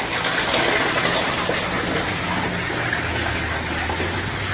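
Pumped saltwater pouring from a pipe outlet into an aquarium, a steady splashing gush as the stream strikes the water surface.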